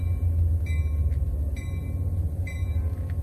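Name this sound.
passenger train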